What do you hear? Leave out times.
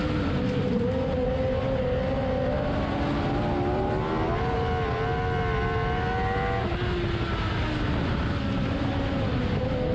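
Modlite race car's engine heard from inside the cockpit at racing speed.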